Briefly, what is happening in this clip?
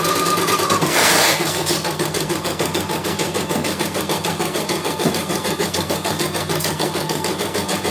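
CNY E900 computerized embroidery machine stitching out a design, its needle running in a fast, even rhythm.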